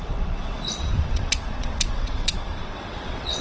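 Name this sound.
lighter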